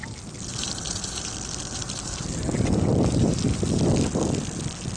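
Water gushing and splashing over solar panel glass as the panels are scrubbed with wet sponges, loudest a little past the middle.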